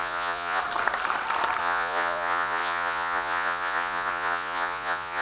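Audience applauding: a roomful of hands clapping steadily.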